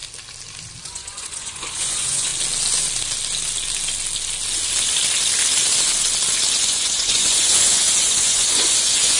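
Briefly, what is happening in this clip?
Chopped tomatoes frying in hot oil with browned onions in a steel pot. A few light clicks.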